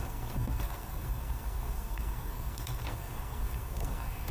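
Computer keyboard typing: a few scattered key clicks as a short word is entered, over a low steady hum.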